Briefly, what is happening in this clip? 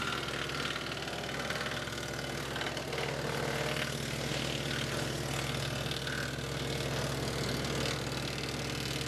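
OXXN OX-8100 PTO-driven wood chipper, with hydraulic feed rollers, chewing steadily through branches and a leafy limb while the tractor engine runs under load.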